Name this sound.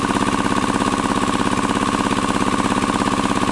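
diesel engine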